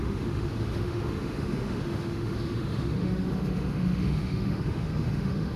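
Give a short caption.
Steady hum of engines and street traffic.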